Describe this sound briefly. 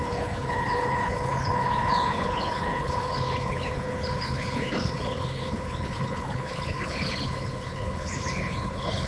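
Birds chirping repeatedly over a faint steady hum.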